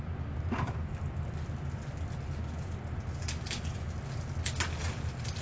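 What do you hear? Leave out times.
Scattered light clicks, taps and plastic rustles of rigid plastic card top loaders being handled and stacked on a table, over a steady low hum.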